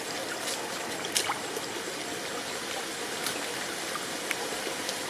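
Shallow stream running and trickling steadily, with a few faint clicks and splashes.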